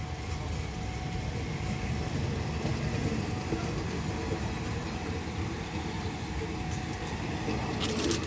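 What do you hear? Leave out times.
Passenger train running: a steady rumbling noise with a continuous hum beneath it and a few sharp clicks.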